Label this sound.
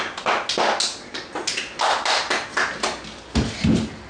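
clapping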